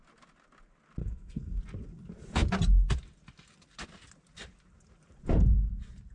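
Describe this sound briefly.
Irregular thuds and knocks from handling a Jeep Wrangler.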